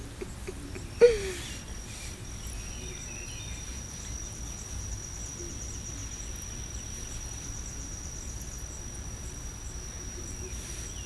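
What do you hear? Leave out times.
A cricket trills steadily at a high pitch in the background.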